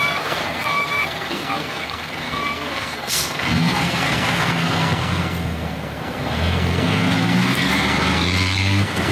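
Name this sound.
truck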